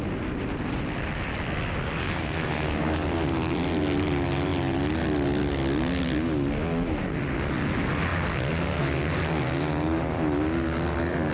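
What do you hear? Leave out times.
Racing enduro motorcycle engine heard from an onboard camera on the bike, running hard at race pace, its note rising and falling over and over as the rider works the throttle.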